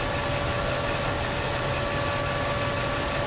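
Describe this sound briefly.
Metal lathe running steadily while machining a workpiece for a 3/4 NPT taper thread.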